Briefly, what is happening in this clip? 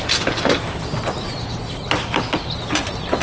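Scattered clicks, knocks and rustles as a folding solar panel in its case is handled and lifted down from a vehicle's roof rack.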